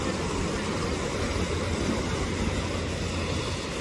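Steady rushing roar of a flooded river's fast, turbulent water, with a low rumble beneath it.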